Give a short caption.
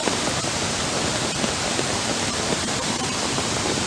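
Heavy downpour falling onto shallow floodwater running over a paved footpath: a constant, unbroken hiss of rain and splashing water.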